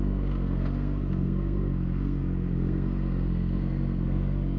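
Sport bike's engine running steadily while the motorcycle rolls slowly up to a junction.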